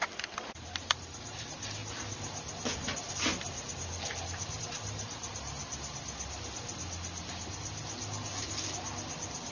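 Cricket chirping in a steady, fast-pulsing, high-pitched trill that starts suddenly about half a second in.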